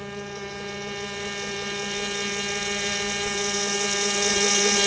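O.S. .25 two-stroke glow engine of a radio-controlled airboat running at a steady high pitch, growing steadily louder as the boat approaches.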